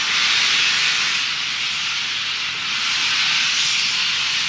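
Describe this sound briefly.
Steam locomotive moving off slowly with its cylinder drain cocks open.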